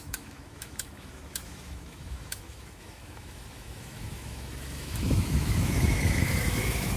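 A motorcycle comes up and passes close beside a moving bicycle; its engine and tyre noise swell loudly from about five seconds in. Before that there is a low rumble of wind and tyres with a few light clicks.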